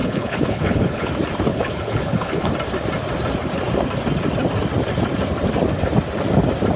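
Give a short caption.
Narrow-gauge steam locomotives working past at close range, with the clatter of rods and wheels on the rails, in several clips one after another.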